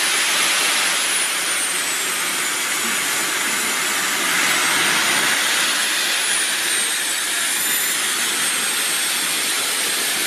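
Miniature jet turbine engines of a large radio-controlled Boeing airliner model running: a steady hiss with a thin high whine that rises and falls twice as the engines change speed, then holds steady.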